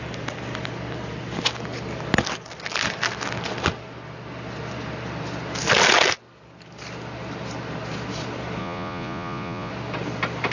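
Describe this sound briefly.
Cordless electric ratchet tightening radiator mounting bolts.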